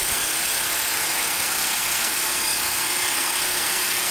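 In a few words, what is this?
impact wrench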